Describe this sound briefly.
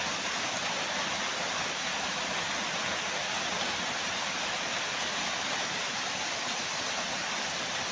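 Small waterfall: a sheet of water falling over a rock ledge and splashing into a churning pool, a steady, even rush of water recorded close up.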